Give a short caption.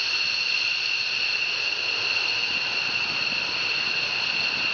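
F-15 Eagle fighter jets taxiing, their twin jet engines at idle giving a steady high-pitched whine over a rushing hiss.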